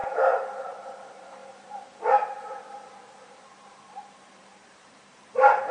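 Dog barking: two quick barks, a single bark about two seconds later, then another pair near the end, each trailing off in a short echo.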